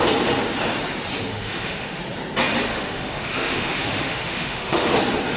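Toyu mechanical forging press stamping hot billets into ball valve bodies in a steady automatic cycle. There are three strokes about two and a half seconds apart, each a sudden bang followed by about a second of hissing, rattling noise over a constant machine din.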